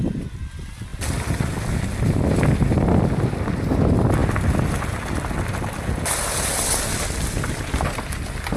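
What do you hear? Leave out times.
Wind buffeting the microphone of a rider-worn camera over the rumble of mountain bike tyres rolling on a gravel track.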